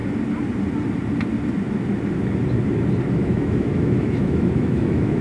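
Boeing 777-300ER's GE90 jet engines and rolling airframe heard from inside the passenger cabin as the airliner taxis: a steady low rumble that grows slightly louder toward the end.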